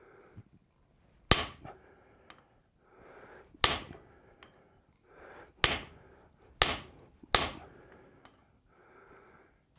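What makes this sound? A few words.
hammer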